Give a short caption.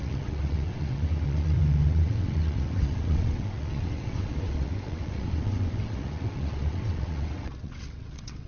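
Low, steady rumble of a car heard from inside the cabin.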